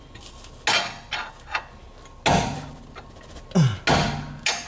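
Wrench and 12-point socket clanking on steel against a Mustang's driveshaft flange bolts: about four sharp metallic knocks, spaced about a second apart. Short grunts of effort come between them, as the bolts are stubborn to break loose.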